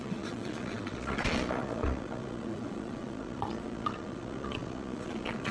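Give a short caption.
Handling knocks on a granite kitchen counter as a milk jug is picked up and poured into a ceramic mug.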